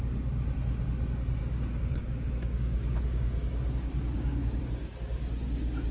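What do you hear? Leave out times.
Volkswagen Passat R36's climate-control blower running at maximum fan speed on recirculation, a steady rush of air over the low hum of the idling engine.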